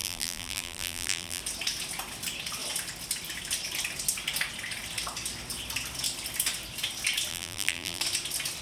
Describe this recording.
"The First Snow Flakes 2021", It was a kind of Wet-Snow falling outside in front of the main entrance. I recorded everything in Ambisonics format, which in post I converted in 3D Binaural Sound. Distant ambulance car passing by and birds on the parking place are heard as well.